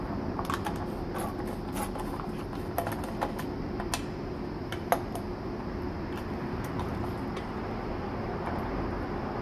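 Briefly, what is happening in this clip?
Irregular metallic clicks and ticks from a hand tool working the acorn nuts and studs off a Honda B18C1 valve cover. The nuts are binding on their studs and turning them out together. A steady low hum runs underneath.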